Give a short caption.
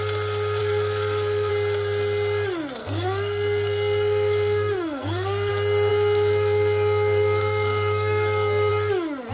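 Small electric blade spice grinder grinding dry-roasted whole spices (cardamom, coriander, cumin, fennel, cloves, cinnamon, curry leaves) into powder.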